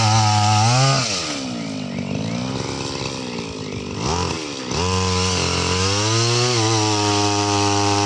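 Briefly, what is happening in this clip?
Small petrol engine of a pole saw (long-reach tree cutter) running at high revs as it cuts branches overhead.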